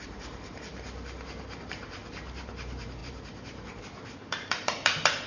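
Dark chocolate being grated on a fine handheld rasp grater in quick, soft scraping strokes. A few sharper clicks come near the end.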